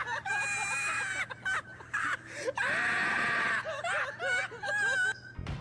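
A person screaming: two high-pitched held screams of about a second each, with bits of talk between them. Near the end the screaming gives way to a quick, even run of short knocks or beats.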